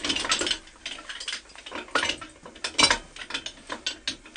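Metal clamps being picked up and handled, making a run of irregular clicks and clatters.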